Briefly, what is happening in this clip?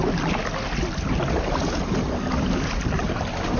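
Water splashing and lapping around a kayak as it is paddled through floodwater, with wind rumbling on the camera microphone.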